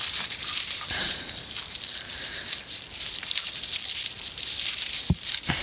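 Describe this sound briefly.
Plastic bubble wrap crinkling and rustling as it is handled and pulled open.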